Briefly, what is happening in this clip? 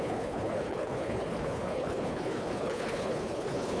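Steady wash of ocean surf, with wind noise on the microphone.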